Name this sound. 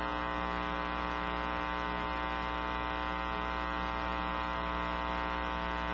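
mains hum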